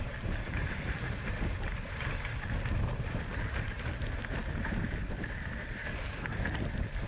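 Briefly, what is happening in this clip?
Dog sled runners sliding over a packed snow trail, a steady rushing noise mixed with wind buffeting the microphone.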